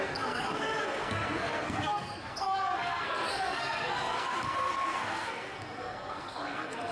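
Live basketball game sound in a gymnasium: the ball bouncing on the hardwood court and sneakers squeaking, under the steady voices and shouts of the players and the crowd.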